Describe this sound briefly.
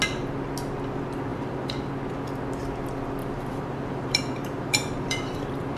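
Chopsticks clicking against plates of spaghetti, with about ten scattered sharp clicks as two people eat, over a steady hum.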